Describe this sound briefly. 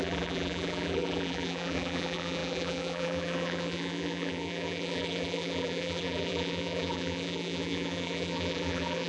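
An engine running without a break, its pitch wandering up and down.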